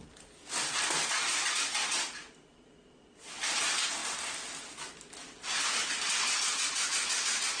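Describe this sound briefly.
Thin plastic shopping bag rustling and crinkling in three bursts as it is handled.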